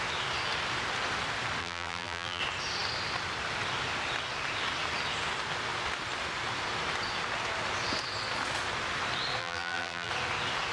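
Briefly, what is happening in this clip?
Outdoor background noise.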